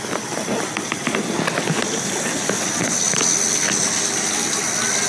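Footsteps and handling clicks of a phone being carried while walking. A steady thin high-pitched whine comes in about halfway and grows stronger.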